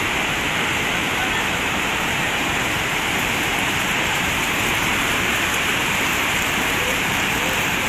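A river in flood: fast, muddy water rushing past as a steady, unbroken noise.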